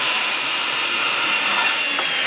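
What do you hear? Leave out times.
Circular saw cutting straight across pallet-wood boards: a steady, loud high whine with the noise of the blade through the wood.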